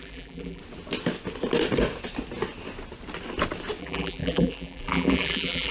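Corrugated cardboard shipping case being lifted off its cardboard base tray: a few knocks and bumps of cardboard, the loudest about one and a half seconds in, then a longer scraping slide of cardboard on cardboard near the end.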